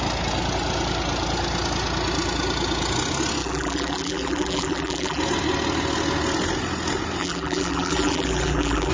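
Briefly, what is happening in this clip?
MAN straight-six diesel engine running unmounted with its turbo outlet open. It idles.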